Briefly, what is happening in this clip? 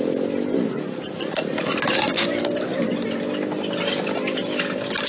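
Thick liquid soap being poured through a plastic funnel into plastic bottles.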